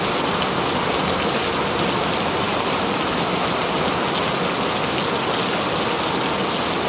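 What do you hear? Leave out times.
Steady rain falling, an even, unchanging wash of many drops.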